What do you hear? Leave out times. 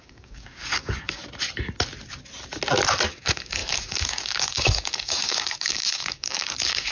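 A football trading card pack's wrapper being torn open and crinkled by hand: a few light handling clicks.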